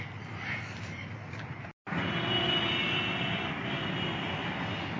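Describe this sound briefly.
Steady outdoor city background of distant road traffic.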